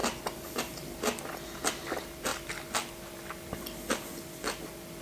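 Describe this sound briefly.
A man chewing a mouthful of food with his mouth closed, close to the microphone.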